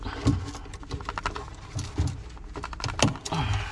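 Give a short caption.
Irregular small clicks, scrapes and rustles of gloved hands working a copper wire and a metal-strapped electrical outlet. The hot conductor is being bent around and secured under the outlet's terminal screw.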